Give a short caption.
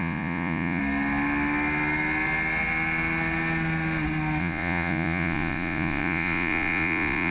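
Honda CBR600RR inline-four sport bike engine under way, its revs rising and falling as the throttle opens and closes through a run of bends, with a couple of sharper drops in pitch. Steady wind rush on the microphone runs underneath.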